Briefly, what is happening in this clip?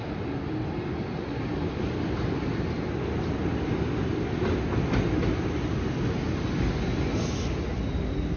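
R62A New York subway cars running through a station, with a steady rumble of steel wheels on rail and short high wheel squeals.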